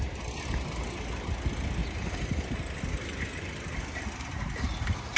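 Steady low rumble with faint rattling, the noise of moving along a paved path outdoors, with some wind on the phone's microphone.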